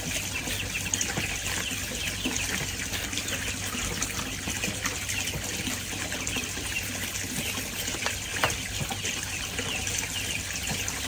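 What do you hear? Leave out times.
Water trickling faintly and steadily, with small splashes and clicks throughout.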